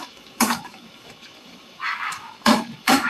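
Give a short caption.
A metal fork clinking and scraping against a metal wok while turning pieces of pork hock in their braising sauce.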